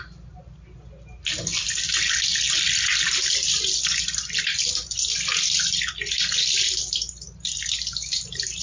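Tap water running and splashing over a circuit board held in the hand, rinsing the water dispenser's switch-mode power supply board. The flow starts about one and a half seconds in and stops just before the end.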